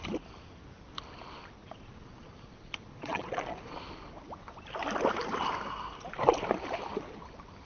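Kayak paddle strokes in slow river water: the blade dipping and pulling a few times, mostly in the second half, with water splashing and dripping off it. A few light clicks are heard in the first half.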